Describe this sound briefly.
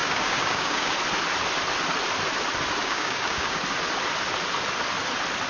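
Small mountain-stream cascades tumbling over rock ledges: a steady rush of falling water.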